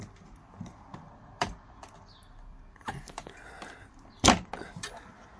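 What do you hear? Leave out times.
Scattered sharp clicks and knocks from handling a plug-in phone charger and its cable at a wall socket.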